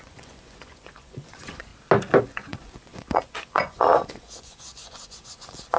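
A paper towel wet with denatured alcohol rubbing a new steel leatherworking tool to strip its factory protective coating, with a few light clicks and knocks as the metal tool is handled on the cutting board.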